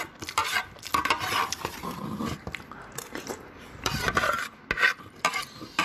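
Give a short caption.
Metal spoon scraping and clinking against a plate as the last rice and soto ayam broth are gathered up, close-miked for ASMR, with chewing in between.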